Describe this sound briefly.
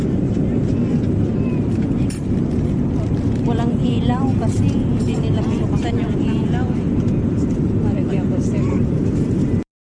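Steady low drone of an airliner cabin in flight, with a few light clicks of tray items being handled.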